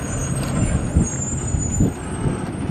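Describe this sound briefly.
Tow truck engine running as the truck moves off with a towed vehicle.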